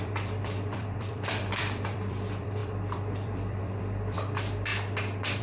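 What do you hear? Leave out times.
A deck of tarot cards being hand-shuffled, the cards clicking and slapping against each other in irregular runs.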